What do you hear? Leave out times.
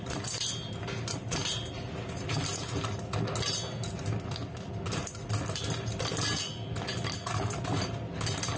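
Popcorn kernels popping in a covered pot, with many sharp irregular pops and kernels clinking against the lid and pot.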